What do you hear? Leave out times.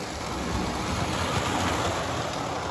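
Lionel O-gauge toy train with a Spirit of 76 diesel locomotive and caboose running around a loop of track: a steady rolling rumble of wheels on the rails with motor hum. It swells and fades as the train comes nearer and goes away.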